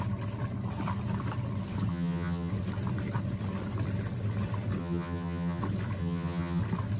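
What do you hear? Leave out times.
Brastemp Luxo BLR24Z top-load washing machine filling with water, a steady rush.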